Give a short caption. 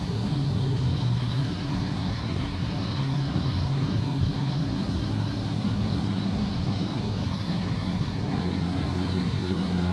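A low, steady motor hum, like an idling engine.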